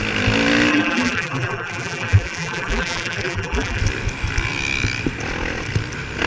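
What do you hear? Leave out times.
Motocross bike engine heard up close from the onboard camera during a race lap, revving hard in several surges and easing off between them as the rider works the throttle around the track. Wind rushes over the microphone, with scattered sharp knocks from the bike.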